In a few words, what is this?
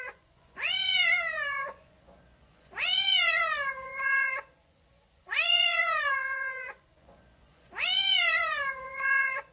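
cat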